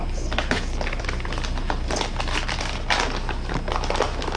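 Gift wrapping paper crinkling and rustling in a string of irregular crackles as a present is unwrapped by hand.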